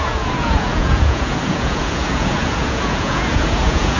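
Steady wash of small surf waves breaking on a sandy beach, with a low rumble of wind on the microphone. A faint, distant voice rises and falls in the first second.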